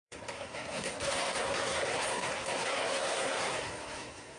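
Metal tools rattling and clicking in a fast, dense clatter that starts suddenly and fades out near the end.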